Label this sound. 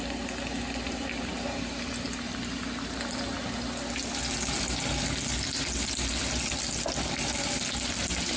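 frying oil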